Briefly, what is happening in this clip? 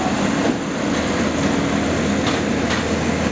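Vintage electric tram running on steel rails: wheels clattering over the track, with a steady hum.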